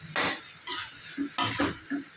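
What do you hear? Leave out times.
Steel slotted spoon stirring chickpeas in a steel kadai, knocking and scraping against the pan several times over a faint sizzle, as the chickpeas are mixed into the masala.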